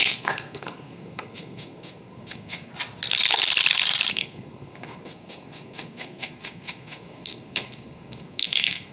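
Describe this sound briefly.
Painter's tape being peeled off a clear plastic RC truck body shell.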